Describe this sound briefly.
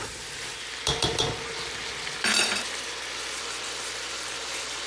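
Beef and onions sizzling steadily in a frying pan as they are stir-fried.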